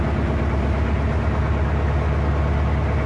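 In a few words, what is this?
boat engine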